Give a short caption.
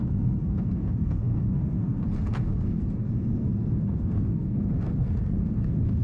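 Cabin noise of an Airbus A340-300 rolling on the runway after landing: a steady low rumble of engines and wheels, with a few light clicks.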